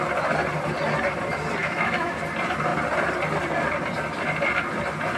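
Concrete mixer's engine running steadily during a concrete pour, a constant low drone.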